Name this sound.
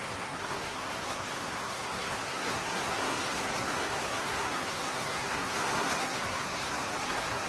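rain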